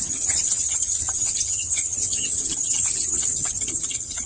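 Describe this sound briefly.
Steady, high-pitched chirring of insects.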